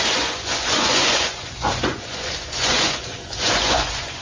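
A plastic bag of flour rustling and crinkling as flour is scooped out, in a series of short, soft rustles.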